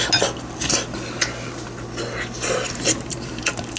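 Wooden spoon scraping and clicking against a glass bowl while stirring and scooping sticky, sauce-coated rice, a scattering of short knocks.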